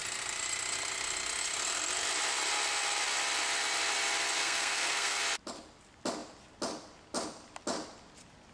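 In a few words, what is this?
hammer drill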